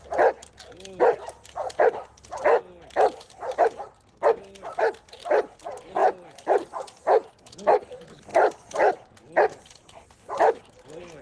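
Giant Schnauzer barking repeatedly and steadily, about two deep barks a second, while a decoy waves a stick at it in protection training.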